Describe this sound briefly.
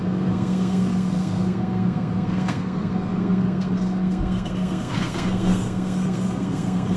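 Grill brick scrubbed back and forth across a steel flat-top griddle.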